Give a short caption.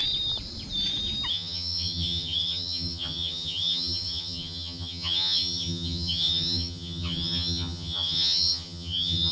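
Chinese hwamei nestlings begging for food: a rapid, continuous series of short, high, down-slurred cheeps.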